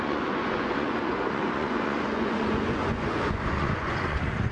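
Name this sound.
bus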